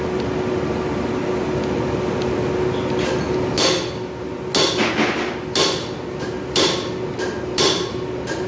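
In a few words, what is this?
printhead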